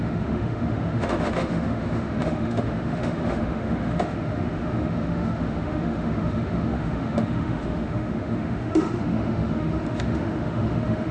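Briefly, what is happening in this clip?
A pot of pork offal simmering in broth on an electric stove, a steady bubbling hiss, with metal tongs clinking against the stainless steel pot a few times.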